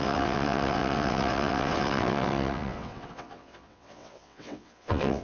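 A vehicle's engine running, with a steady hum carrying one held tone, which fades out about two and a half seconds in. Near the end comes a single sharp thump.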